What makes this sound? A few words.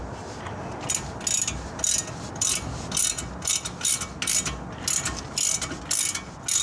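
ratchet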